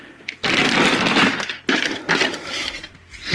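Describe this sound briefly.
Packing material rustling and crinkling as a boxed exhaust silencer is unpacked, in about four handling bursts with a few small clicks and knocks.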